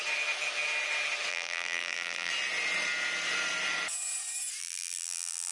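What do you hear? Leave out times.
Angle grinder with a cutting disc cutting through the steel shell of a refrigerator compressor.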